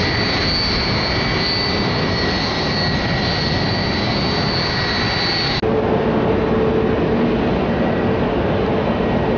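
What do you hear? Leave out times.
Jet engines of a United Airlines Boeing 777-200 on take-off, a loud steady rush with a high whine.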